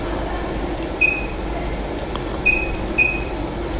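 A few faint, short clicks, each with a brief high ring, over steady low room noise: clicks from operating a laptop to rearrange windows in control software.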